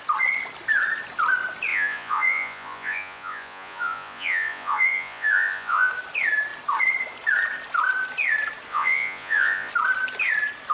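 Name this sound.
straw-headed bulbul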